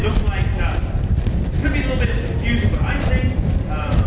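Indistinct voices talking in short snatches over a steady low rumble.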